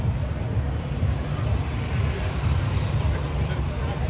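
Outdoor street-crowd ambience: a steady low rumble under a faint babble of many voices.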